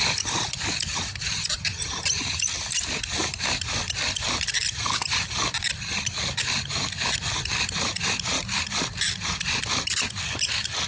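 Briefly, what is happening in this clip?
A bow drill in use: the bow's cord spins a wooden spindle back and forth in a dry wooden fireboard, making a steady, continuous scraping with many small clicks.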